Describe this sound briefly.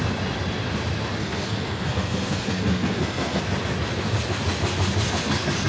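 Freight train of oil tank cars rolling past, steel wheels clattering on the rails without pause.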